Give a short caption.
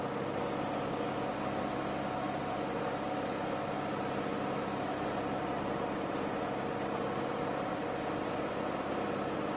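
Steady drone of an aircraft's engine heard from inside the cockpit on final approach: a dense, unchanging hum of many tones with a hiss over it.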